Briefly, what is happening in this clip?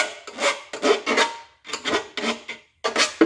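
A hand tool scraping and filing in quick strokes along the overlapping seam of a plated steel Moroso oil pan, cleaning plating and debris out of it ahead of welding.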